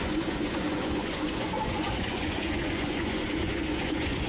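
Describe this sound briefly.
Steady splashing and trickling of water from fountain jets arcing out of artificial rocks and falling into a pool.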